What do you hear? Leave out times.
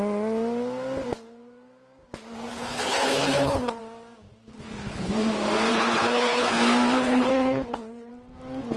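Peugeot 207 S2000 rally car's engine at race revs, its pitch climbing and dropping again and again through gear changes and lifts as the car drives past. It is several separate passes, each broken off abruptly.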